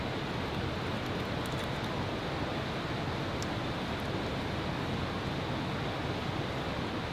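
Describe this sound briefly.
A steady rushing noise, even in level throughout.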